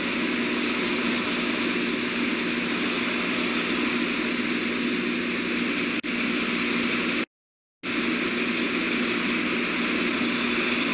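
Steady rushing outdoor noise picked up by the nest camera's microphone, with a faint constant hum in it; the audio cuts out three times, once for about half a second.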